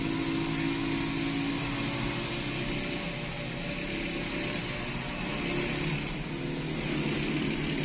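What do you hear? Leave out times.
Motorcycle engine of a kulong-kulong (motorcycle-drawn cart) running steadily while it tows a car, heard from inside the towed car.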